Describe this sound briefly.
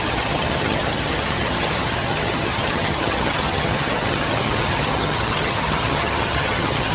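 Rain falling steadily, an even hiss of rain on roofs and pavement that holds without a break.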